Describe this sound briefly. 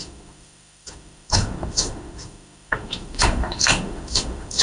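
Close-miked mouth sounds of a man chewing a mouthful of boiled egg.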